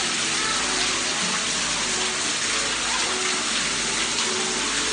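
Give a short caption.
Water running and splashing steadily into an open aquarium pool, a continuous rushing, with faint distant voices under it.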